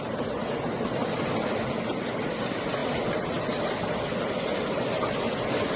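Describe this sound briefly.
Rotary bottle unscrambler running: a steady, dense clatter of bottles tumbling and sliding in the machine, over its drive noise.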